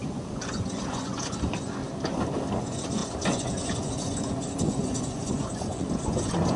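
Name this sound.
boat engine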